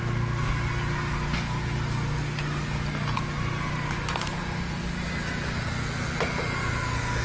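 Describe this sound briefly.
Steady mechanical hum with a faint hiss from an Aster Union Pacific FEF 4-8-4 live-steam model locomotive as it steams up.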